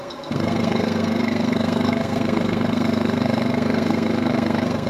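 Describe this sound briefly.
16mm film projector running.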